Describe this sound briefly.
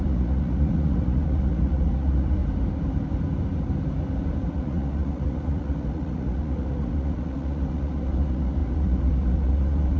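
Car engine idling, heard from inside the cabin.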